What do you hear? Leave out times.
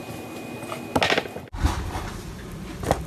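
Clinks and knocks of a metal utensil against a ceramic mug and stone countertop as a waffle is pressed into the mug: a dozen or so sharp, separate taps.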